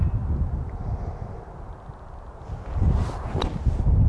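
A wedge swung for a flop shot: a brief swish, then a single crisp click as the clubface strikes the golf ball about three and a half seconds in.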